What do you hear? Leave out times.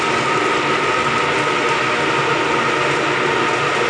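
Electric arc welding crackling steadily without a break, with a steady high machinery whine underneath.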